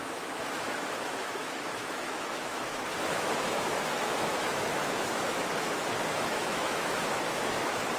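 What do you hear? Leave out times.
Steady rush of a canyon river tumbling over rocks and ledges.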